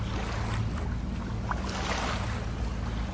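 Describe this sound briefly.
A sailboat's engine runs at a steady low hum while the boat is under way, under a hiss of wind and water that swells a few times.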